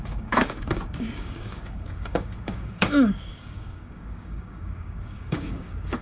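A handful of scattered knocks and thumps from things being handled and moved on cluttered storage shelves, over a low steady hum.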